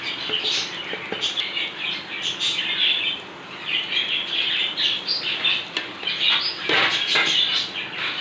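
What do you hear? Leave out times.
Birds chirping steadily, with a metal ladle scraping and knocking against a steel cooking pot as rice is served.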